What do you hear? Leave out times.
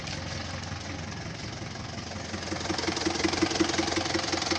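Isuzu 4BA1 four-cylinder diesel engine running steadily, heard close up in the open engine bay.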